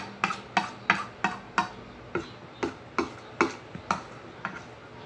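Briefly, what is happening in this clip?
Metal spoon and fork clinking against a ceramic plate while gathering up the last noodles.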